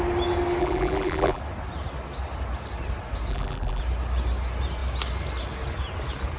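Small birds chirping in short rising and falling notes over a low outdoor rumble. A steady hum runs at the start and cuts off suddenly about a second in.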